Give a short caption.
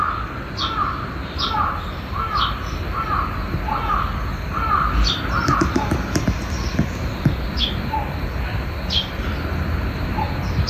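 Small birds chirping, short high calls repeated on and off throughout.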